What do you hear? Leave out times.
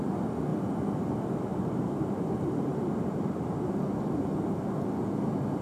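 Steady, unchanging hum of E5 series Shinkansen trains standing at the platform with their onboard equipment running.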